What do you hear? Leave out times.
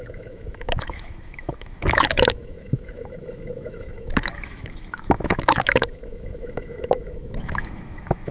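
Muffled water splashing and bubbling in a swimming pool, heard close to a camera at the surface.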